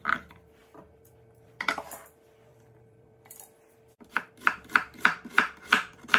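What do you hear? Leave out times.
Chef's knife chopping russet potatoes on a wooden cutting board: sharp knocks of the blade on the board, irregular and spaced out.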